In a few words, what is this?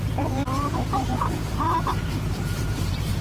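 chicken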